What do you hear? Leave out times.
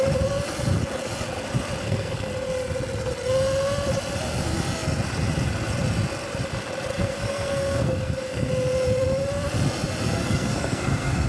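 Electric dirt bike under way: the motor and drivetrain whine, rising and falling in pitch with the throttle, over a heavy low rumble.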